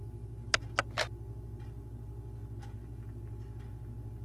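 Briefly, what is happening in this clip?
Wall light switches clicking.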